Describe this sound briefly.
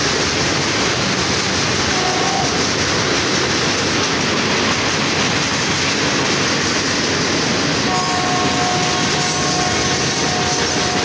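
Union Pacific double-stack container train's freight cars rolling past close by, a loud, steady sound of steel wheels running on the rails.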